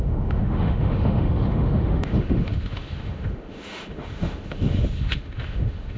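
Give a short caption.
Wind buffeting the camera microphone in a heavy, steady low rumble.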